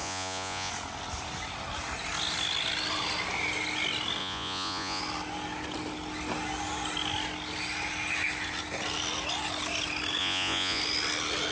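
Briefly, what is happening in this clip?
Radio-controlled cars running on a track.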